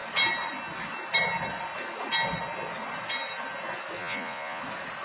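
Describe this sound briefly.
Diesel freight locomotives rolling slowly past.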